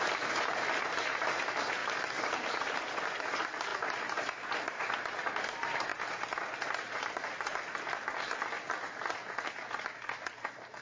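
Audience applauding: many hands clapping together, thinning out and fading away near the end.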